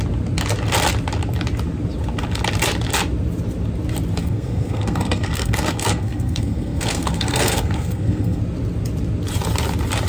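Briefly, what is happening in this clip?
Clear plastic bags crinkling and small hard parts clicking as skateboard trucks and their bushings are unwrapped by hand: scattered clicks and rustles over a steady low hum.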